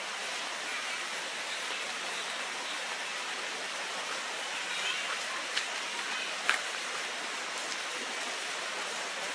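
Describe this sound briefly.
Steady outdoor background hiss with a few faint sharp clicks.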